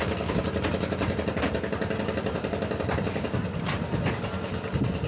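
Boat engine running steadily with a rapid, even chugging.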